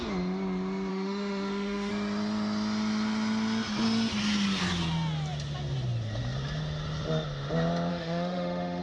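Rally car engine held at high revs as it comes down a gravel stage. It passes close about four and a half seconds in with a rush of tyre and gravel noise and a drop in engine pitch, then climbs in pitch again as it pulls away.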